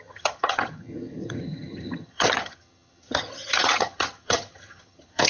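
Thin plastic water bottle crackling and cracking as it is gripped and tipped to drink, in sharp separate clicks with a longer crinkling stretch past the middle. A short low hum from the drinker comes about a second in.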